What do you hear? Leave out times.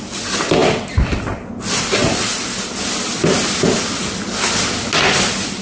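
Clear plastic bag crinkling and rustling as it is pulled off a humidifier, with several sharp crackles along the way.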